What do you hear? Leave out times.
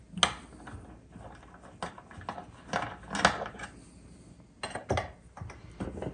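Hex key clicking and scraping in the bolts of a polished billet-aluminum cash box as the bolts are turned: irregular small metal clicks and taps, with a few louder knocks.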